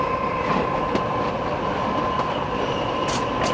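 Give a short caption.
Metre-gauge electric passenger train running, heard from the driver's cab: a steady whine over the rumble of the wheels.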